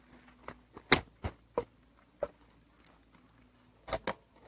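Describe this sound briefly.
Irregular sharp clicks and light knocks from fishing tackle being handled close by.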